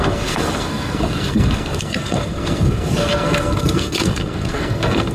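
Wind buffeting the microphone over water against a kayak, with several short knocks and clicks scattered through as crabs and gear are handled on board.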